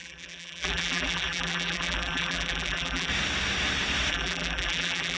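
A 2014 Honda CBR650F's inline-four engine running at a steady cruise under a loud rush of wind over a helmet-mounted camera. The sound jumps suddenly much louder about a second in and stays loud.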